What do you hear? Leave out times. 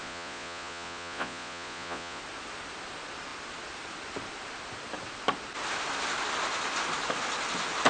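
A hammer driving nails into wooden planks.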